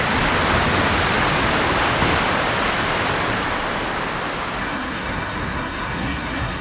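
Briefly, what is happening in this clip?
Harbour ambience: a steady wash of surf that slowly swells and ebbs.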